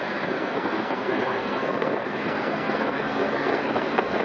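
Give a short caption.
Class 121 diesel railcar running steadily along the line, heard from an open window: an even rush of wheel and engine noise.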